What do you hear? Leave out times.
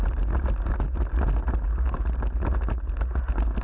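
A dog-drawn wheeled rig rolling fast over a rough grass track: constant clattering and rattling of the frame and wheels over a deep rumble, with wind buffeting the microphone.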